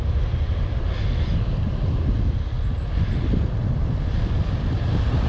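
Wind buffeting a helmet-mounted camera's microphone while cycling: a steady, loud low rumble throughout.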